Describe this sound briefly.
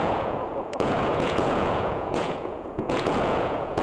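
Consumer firework batteries (Premier League and Pluton cakes lit together) firing in a dense, continuous volley of shots and crackling star bursts.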